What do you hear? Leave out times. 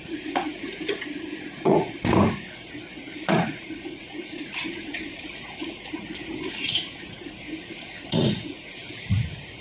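Metal spoon clinking and scraping against a plastic bowl while mixing noodles with fish roe and raw egg: irregular light clicks, with a few sharper knocks.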